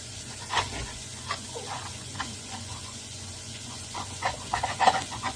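Knife cutting and scraping raw turkey thigh on a cutting board while cartilage is trimmed out, with scattered clicks and a quick run of short taps near the end. Under it a faint steady sizzle of onions frying gently in a pan.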